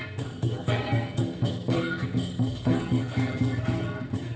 Shuidui St., Tamsui Dist. - Walking in a small alley
temple fair, Walking in a small alley
New Taipei City, Taiwan, March 2017